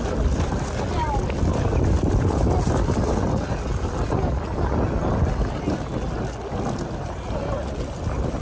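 Wind rumbling on the microphone over lake water splashing where fish are feeding at the surface, with people's voices in the background.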